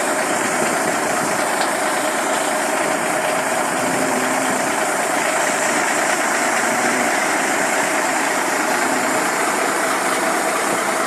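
Ford LTL semi-truck's diesel engine idling steadily.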